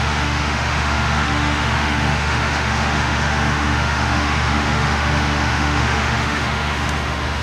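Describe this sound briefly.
Old Lennox central air-conditioner condenser unit running in cooling mode: a steady low hum under the even rush of its four-blade top fan.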